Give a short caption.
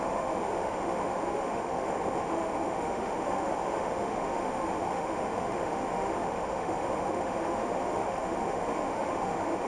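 Bell & Howell 16mm film projector running.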